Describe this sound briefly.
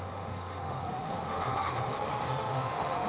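Model London Underground battery locomotive's LokSound V5 sound decoder playing recordings of the real battery locomotive L44 through the model's speaker: a steady low hum with a few clicks.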